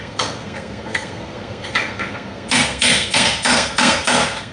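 Small hand hammer tapping a tight-fitting top gear down onto the mini mill's spindle, where the keyway binds on both sides: a few light taps, then six hard, sharp strikes about three a second.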